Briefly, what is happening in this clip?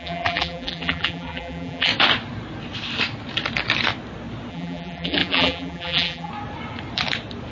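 Plastic snack wrappers crinkling and rustling as packaged snacks are set one by one into a plastic basket.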